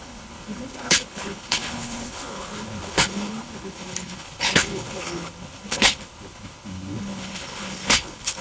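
Sharp slaps of hands striking down on a rug during a children's game played with small pieces, six of them a second or two apart. Quiet children's voices murmur between the slaps.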